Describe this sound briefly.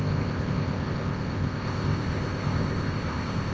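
Steady low background hum.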